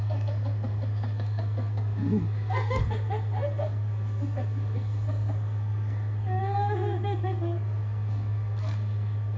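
Laughter and giggling in short bursts over a steady low hum, with a high, wavering vocal sound about six and a half seconds in.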